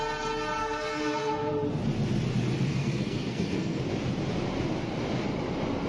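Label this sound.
train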